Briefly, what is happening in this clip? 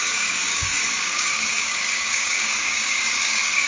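Shower water running steadily, an even hiss of spray.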